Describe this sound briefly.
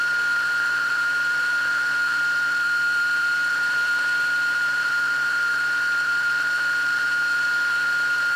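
Motor and propeller of an FPV radio-controlled plane running at steady cruise throttle, heard from the onboard camera: a steady high-pitched whine that holds one pitch, over a hiss of rushing air.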